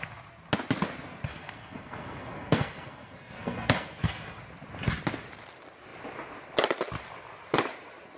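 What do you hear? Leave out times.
Aerial fireworks bursting in quick succession.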